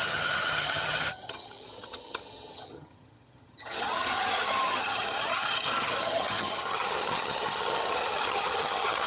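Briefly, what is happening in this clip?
Small electric drive motors and gearing of a 1/16-scale RC John Deere 9620RX tracked tractor whining and rattling as it runs, the whine rising and falling in pitch as the model works.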